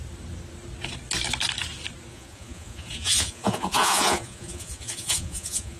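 Paper and cardboard packaging being handled: scattered soft rustles and clicks, with a louder half-second rustle about three and a half seconds in as the coiled power cable is lifted from its cardboard tray.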